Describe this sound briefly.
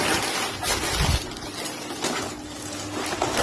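Gift wrapping paper and plastic packaging rustling and crinkling as presents are handled and unwrapped.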